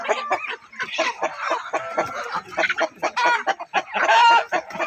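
A flock of desi chickens clucking and calling in short, overlapping notes as they settle onto tree roosts at dusk, with one louder, drawn-out call a little after four seconds in.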